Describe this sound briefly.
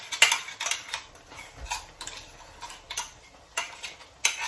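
A metal spoon scraping and tapping inside a stainless-steel mixer-grinder jar as ground coconut paste is worked out of it into a saucepan. It makes a string of light clicks and scrapes.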